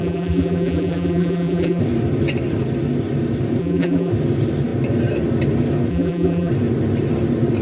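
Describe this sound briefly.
Shrimp sizzling in hot oil in a wok over a steady low rumble, with scattered sharp clicks of a metal wire strainer and spatula knocking against the wok as the shrimp are scooped out to drain.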